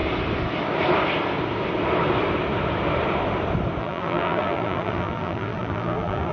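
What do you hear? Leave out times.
Airbus A320-232's twin IAE V2500 turbofan engines at approach power as the airliner comes in to land: a loud, steady jet rush with a faint whine.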